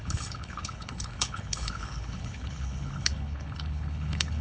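Battered oysters deep-frying in a small pan of hot oil, crackling and popping irregularly over a low steady rumble.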